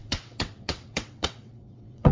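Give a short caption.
A plastic bottle of lemonade being handled.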